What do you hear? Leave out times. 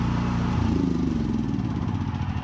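Briggs & Stratton 2100 series 420cc single-cylinder engine of a Troy-Bilt XP 10,500-watt generator running steadily, back in running order with a new carburetor and a fuel system flushed of bad gas.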